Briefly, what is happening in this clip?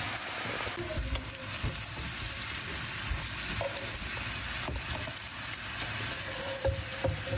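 Spiced curry gravy sizzling and bubbling in a frying pan, with scattered knocks and scrapes of a wooden spatula stirring it.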